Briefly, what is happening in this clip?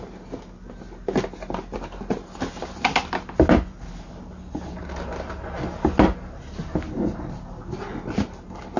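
Cardboard box being handled and worked open on a wooden tabletop: about four sharp knocks.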